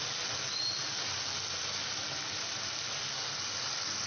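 Val bean pod curry sizzling steadily in a steel pan on the stove, an even hiss with no breaks.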